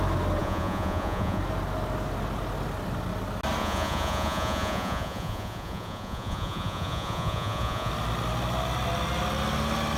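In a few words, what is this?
tractor engine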